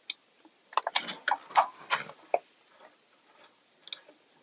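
Small metal clicks and short scrapes from bolts and an Allen key being worked into a treadmill motor's metal mounting bracket. There is a single click at the start, a quick run of clicks about a second in, and a few more near the end.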